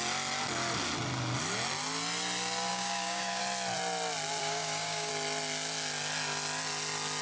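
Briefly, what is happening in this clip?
Engine of a lifted pickup truck running hard at high revs through short open exhaust stacks while the truck churns through a mud pit.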